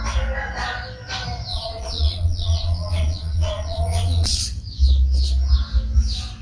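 Small birds chirping in quick, repeated falling notes, with a chicken calling underneath.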